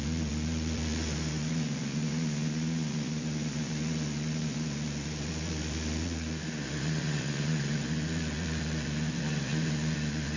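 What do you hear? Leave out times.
Light aircraft's engine and propeller droning steadily in cruise, heard inside the cabin: a deep, constant hum with a few held tones that waver slightly now and then.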